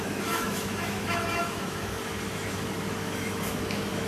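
Steady low electrical hum of an aquarium pump running, with a light even hiss over it.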